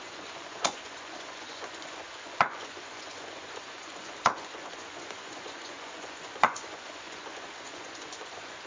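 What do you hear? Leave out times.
A machete-style chopper striking through chicken pieces onto a wooden board.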